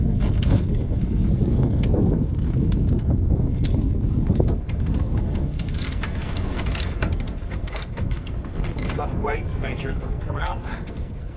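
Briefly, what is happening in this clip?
Wind buffeting the microphone on a sailing yacht's deck, a steady low rumble, with scattered clicks and knocks from the rigging and lines being handled.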